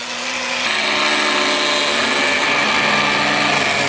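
Corded angle grinder with a cutoff wheel cutting through the Jeep Cherokee's front sheet metal: a continuous high whine, a little louder after about a second.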